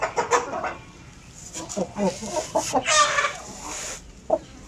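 Chickens clucking: several short calls, the loudest about three seconds in.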